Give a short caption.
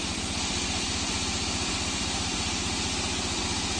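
Large vertical band saw running steadily while a teak log is fed through its blade.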